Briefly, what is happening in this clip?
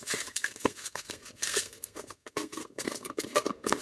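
Light, irregular clicks, taps and scrapes of fingers handling the metal parts of a Hermes 3000 typewriter carriage while working the draw band's tiny end loop onto its hook.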